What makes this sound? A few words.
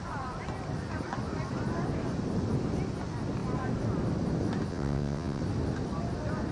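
voices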